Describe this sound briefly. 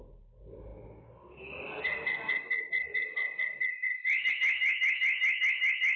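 A high whistling tone that goes through changing patterns: steady.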